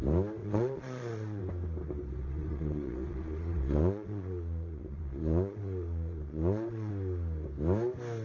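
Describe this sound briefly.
Ford Racing Puma 1.7-litre four-cylinder engine running cold through a Magnex stainless exhaust with 4-2-1 manifold and sports cat, heard at the tailpipe.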